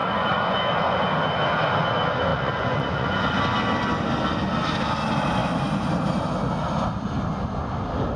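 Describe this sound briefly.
Airbus A319's twin jet engines at takeoff power: a loud steady roar with a high fan whine during the takeoff roll.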